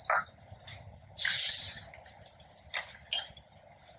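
Short, high chirps from a small animal repeat a couple of times a second throughout. About one and a half seconds in comes a brief, loud burst of rustling noise, the loudest sound here, from handling at the kitchen counter. A small click sounds just after the start.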